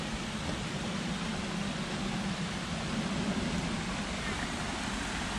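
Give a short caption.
Steady rushing of a small waterfall and its stream pouring over rocks.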